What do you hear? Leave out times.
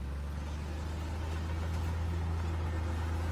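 Heavy diesel engine of earthmoving machinery running steadily at a constant speed.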